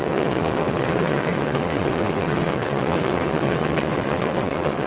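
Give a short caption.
Freight train cars rolling past on steel rails.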